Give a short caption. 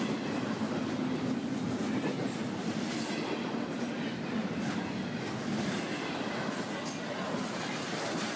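A freight train's autorack and double-stack intermodal cars rolling past close by: a steady rumble and clatter of steel wheels on the rails, with repeated sharp clicks.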